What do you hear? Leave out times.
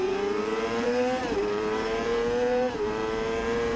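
Inline-four sport bike engine heard from the rider's seat at road speed, with wind rushing.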